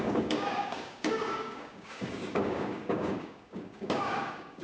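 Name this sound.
wrestling ring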